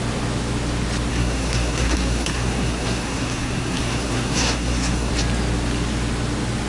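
Steady low electrical hum with a few faint clicks and light taps, the clearest a little under two and a half seconds in and another about four and a half seconds in, from steel-backed engine main bearing shells being handled in gloved fingers.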